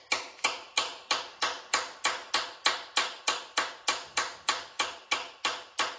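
Hammer tapping in a fast, even rhythm, about three sharp strikes a second, each with a short ring.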